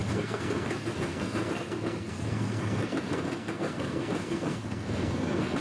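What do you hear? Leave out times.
Norfolk Southern freight train rolling past close by, its tank cars and hopper cars clattering steadily over the rail joints with a rapid clickety-clack.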